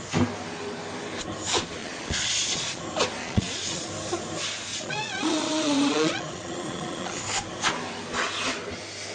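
Vacuum cleaner running, its round brush nozzle rubbing and scraping over a cotton sock, with a short warbling squeal a little past the middle.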